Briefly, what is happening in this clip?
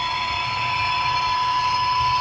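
Electric-locomotive running sound from an H0 model train's sound decoder: a steady high tone throughout.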